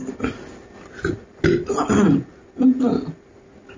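A man burping several times after drinking a fizzy apple soda: four short burps, the longest and loudest about halfway through.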